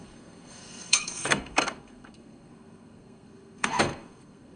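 A door shutting and tableware clinking: a cluster of short knocks and clinks about a second in, and one more sharp knock near four seconds.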